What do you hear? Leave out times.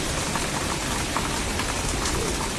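Heavy rain falling steadily.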